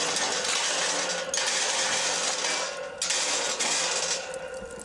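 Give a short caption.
Metal grill tool raking and scraping burning charcoal across a charcoal grill, with the coals crackling and clinking.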